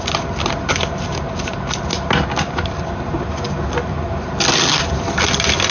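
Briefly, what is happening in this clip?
A deck of tarot cards being handled and shuffled by hand: scattered light taps and rustles.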